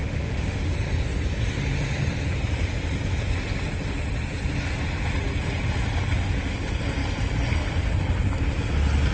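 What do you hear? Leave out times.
Small long-shaft outboard motor on a wooden river boat running steadily underway, a continuous low drone.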